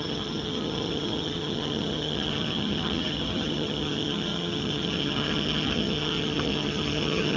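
Electric thruster motors of a small solar-powered robot catamaran running under way: a steady hum with a higher whine above it, growing slightly louder as the boat approaches.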